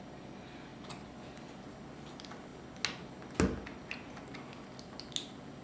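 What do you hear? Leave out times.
Small plastic Lego pieces clicking as fingers handle them and press them together: about ten sharp, separate clicks spread irregularly.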